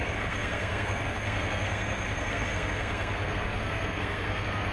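Engine running steadily: an unchanging low hum under a broad hiss.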